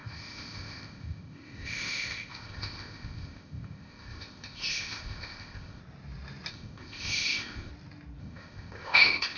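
A man's slow, hissing breaths out, three of them a few seconds apart, while he holds a bent-over stretch, over a faint low pulsing hum. Near the end comes a short burst of loud knocks and rustling, the loudest sound here.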